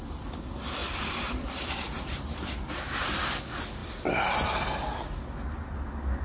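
A man breathing out heavily a few times, then a louder sigh about four seconds in. Near the end a low engine rumble builds as a car pulls up outside.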